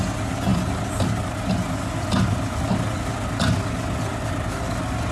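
Dump truck's diesel engine running steadily while the truck sits bogged in a wet, muddy hole. Two sharp knocks are heard, about two and three and a half seconds in.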